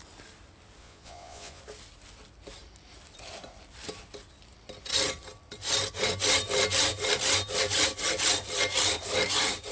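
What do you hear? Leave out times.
Silky folding pruning saw cutting through a small wooden branch in quick, regular back-and-forth strokes.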